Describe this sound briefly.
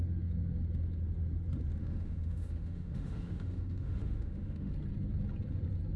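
An engine running with a steady low rumble.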